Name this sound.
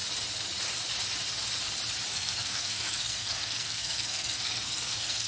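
frying food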